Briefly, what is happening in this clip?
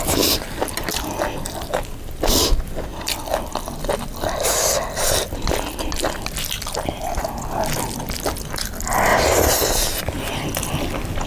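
Close-miked chewing of rice and buffalo-meat curry, with frequent sharp, wet mouth clicks and smacks and a few louder, longer bites.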